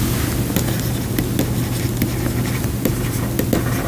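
Stylus on a pen tablet writing by hand: faint, irregular taps and scratches as the letters go down, over a low steady hum.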